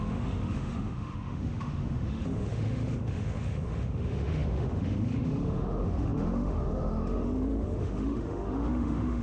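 Off-road quad engines revving hard, their pitch rising and falling over and over with throttle and gear changes.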